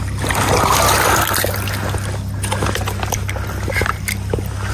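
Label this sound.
water splashing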